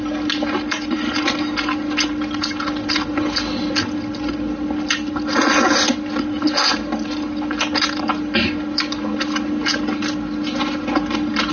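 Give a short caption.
Close-mouthed chewing and lip-smacking on sticky braised pork trotter: rapid wet clicks and smacks, with a few louder bites, over a steady hum.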